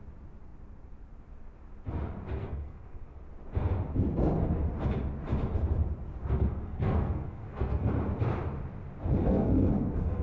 Namur, Belgique - The viaduct
This viaduct is one of the more important road equipment in all Belgium. It's an enormous metallic viaduct. All internal structure is hollowed. This recording is made from the outside, just below the caisson.